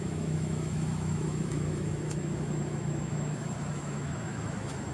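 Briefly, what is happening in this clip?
Steady low hum of a motor vehicle's engine running, with a thin, steady high-pitched tone above it and a few faint clicks.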